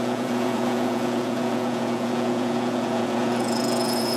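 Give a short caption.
Milling machine switched on, its spindle running steadily as a boring head takes a light pass through the hole in a small brass part.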